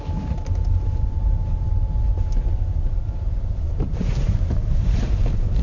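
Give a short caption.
Steady low road rumble inside the cabin of a moving Honda Vezel Hybrid.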